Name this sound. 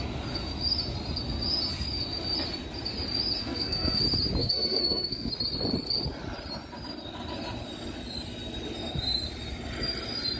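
train wheels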